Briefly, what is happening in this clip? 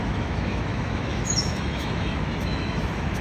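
Outdoor ambience of a steady low background rumble, with small birds giving short runs of quick high chirps several times.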